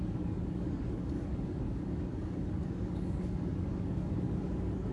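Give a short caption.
Steady cabin noise inside an Airbus A320-214 in flight: the constant rush of airflow with the low, even hum of its CFM56 engines.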